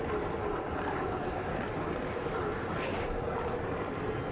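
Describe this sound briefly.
Traxxas TRX-6 RC crawler's electric motor and geared drivetrain running steadily, a low whir with a few light clicks.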